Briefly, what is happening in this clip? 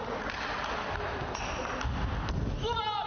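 Table tennis rally: the ball clicking rapidly back and forth off the paddles and the table, stroke after stroke.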